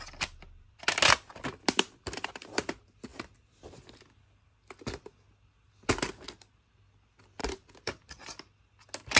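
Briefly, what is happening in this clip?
Hard plastic clicks and clatter of VHS cassettes and clear plastic clamshell cases being handled: tapes set into the cases and the cases closed and stacked, in quick irregular taps and knocks.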